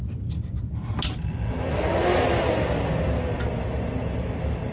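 The power switch of a Lab Gruppen eight-channel Class D amplifier clicks on sharply. Its cooling fans then whoosh up to speed and ease back to a steady whir.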